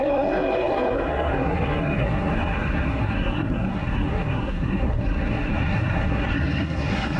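Union Pacific freight locomotive horn sounding a chord that ends about one and a half seconds in, then the steady rumble of the diesel freight train approaching the grade crossing.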